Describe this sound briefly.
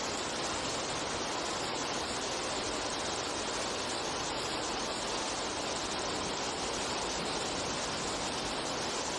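Rain falling steadily, an even hiss of water that does not change.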